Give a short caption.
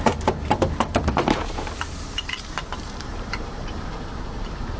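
Car tyre rolling over a row of full aluminium soda cans, crushing and bursting them.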